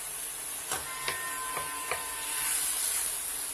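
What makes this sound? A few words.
frying food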